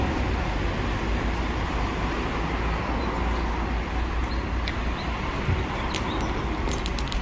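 Steady low background rumble, with a few short high chirps or ticks in the second half.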